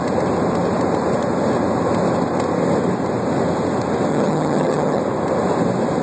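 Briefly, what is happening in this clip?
Steady road and tyre noise heard inside a car cruising at highway speed.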